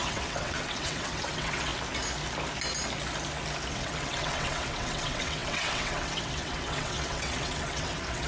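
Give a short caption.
Coated pork tenderloin pieces deep-frying in hot oil in a stainless steel pan: a steady sizzling bubble that eases slightly as it goes.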